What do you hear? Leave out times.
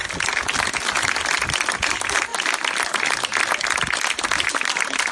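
Wedding guests applauding: dense, steady clapping from a small crowd.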